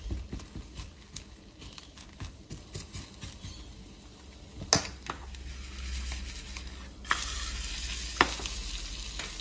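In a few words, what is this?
frying egg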